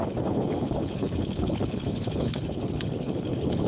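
Spinning reel whirring and clicking while a hooked fish is fought, over a steady rushing noise, with two sharp ticks about two and a half and three seconds in.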